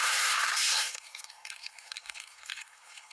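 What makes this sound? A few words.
jigsaw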